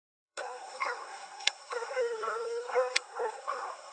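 Dogs howling and whining in drawn-out, wavering calls.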